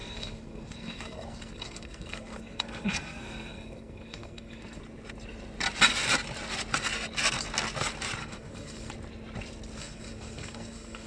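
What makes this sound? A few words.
eating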